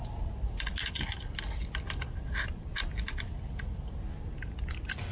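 Small irregular clicks and rattles of camera gear being handled, over a low rumble of handling noise on the microphone; a steadier rustle of clothing or fabric comes in near the end.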